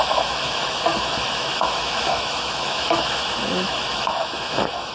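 Ground pork sausage sizzling as it browns in a frying pan, with a cooking utensil knocking against the pan a handful of times as the meat is stirred and broken up.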